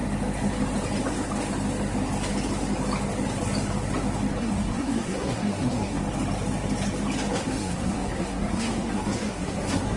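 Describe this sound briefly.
1952 Ford tractor's four-cylinder engine running steadily at an even speed while the tractor rolls along, towing a tine rake through driveway gravel.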